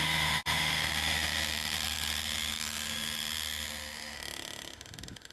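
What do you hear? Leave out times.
A 49cc two-stroke kids' pocket dirt bike engine starting and running under riding, its pitch rising and falling as the throttle is opened and closed.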